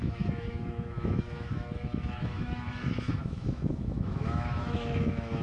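O.S. 33 cc gasoline engine with an MTW canister muffler, pulling a 2000 mm Extreme Flight MXS aerobatic model plane through manoeuvres. Its note drops about three and a half seconds in and climbs back up about a second later as the throttle is worked, over a gusty low rumble.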